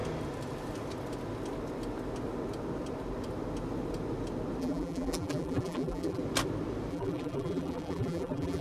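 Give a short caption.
Car engine and tyre noise heard from inside the cabin while accelerating onto an expressway.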